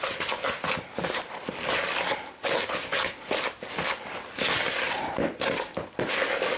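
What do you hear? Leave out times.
A utensil stirring quick-bread batter in a mixing bowl, folding wet ingredients into the flour: irregular scraping and squelching strokes.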